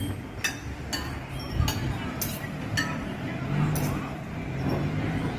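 Light, sharp clinks, roughly two a second and uneven, some with a short ringing tail, over a low murmur of voices.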